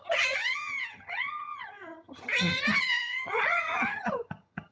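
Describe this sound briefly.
A baby girl squealing and cooing happily in about four long, high-pitched calls. Each call rises and falls in pitch, with short gaps between them.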